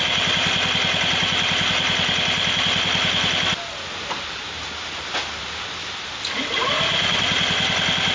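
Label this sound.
scooter starter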